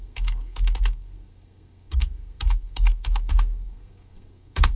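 Computer keyboard keys clicking as a password is typed: two quick runs of keystrokes, then one harder keystroke about four and a half seconds in.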